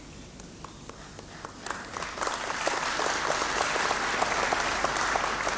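Audience applauding for a graduate crossing the stage, a dense patter of clapping that builds up about one and a half seconds in and eases off near the end.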